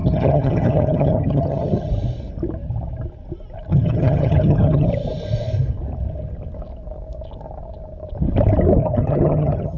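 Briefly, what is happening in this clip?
Scuba diver breathing through a regulator underwater.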